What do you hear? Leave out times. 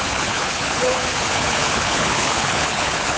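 Steady rain falling on wet paving: an even, unbroken hiss.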